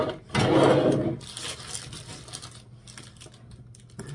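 Packaging rustling and crinkling as it is handled, in two loud bursts in the first second and a half, then fainter rustling that dies away.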